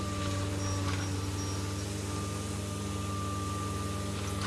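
Engine of a tracked skid steer running a soil-injection rig, a steady drone that drops in pitch in the first moment and then holds, with a hiss of water spraying up out of the ground around the injection pipes.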